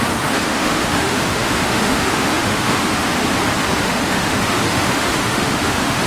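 Rushing creek water, a loud, steady, even noise with no breaks.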